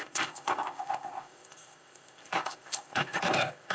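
Red-liner double-sided tape pulled off its roll and pressed onto a cardstock strip: scratchy crackles and clicks for the first second and a half, a short pause, then another scratchy burst about two and a half seconds in.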